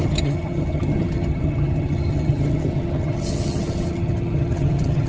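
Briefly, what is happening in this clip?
Minivan driving along a dirt road, heard from inside the cabin: a steady low rumble of engine and tyres.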